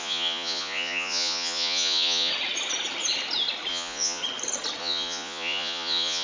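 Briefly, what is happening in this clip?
Many birds chirping and calling in a dense, overlapping chorus over the steady rush of a waterfall.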